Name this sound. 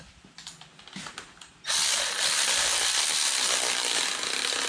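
cordless ratchet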